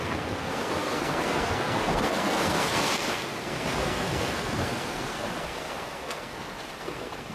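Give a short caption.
Sea surf washing in over the rocks of a rocky shoreline, with a steady wash throughout.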